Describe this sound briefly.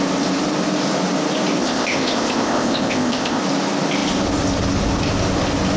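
Fritters frying in hot oil in a frying pan: a steady sizzle with many small scattered pops and crackles, over a steady low hum.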